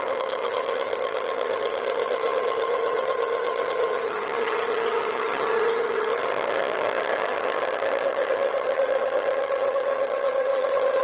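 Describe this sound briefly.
Wells-Index vertical milling machine running, its 1-inch end mill cutting a radius into a metal bearing wedge as the table is hand-fed through the coordinates. The sound is steady.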